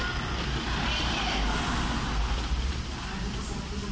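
Steady low background rumble, like distant traffic, with faint voices in the distance and no distinct work sounds.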